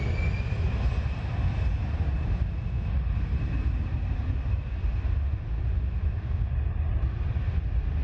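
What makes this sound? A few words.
jet engine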